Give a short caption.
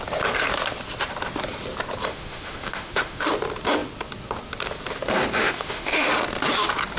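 The zipper of a Synco G1A2's hard-shell carrying case is drawn open in a series of short, irregular pulls. Light handling noise of the case and a paper leaflet mixes in.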